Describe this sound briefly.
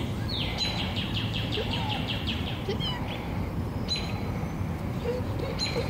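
Songbirds chirping.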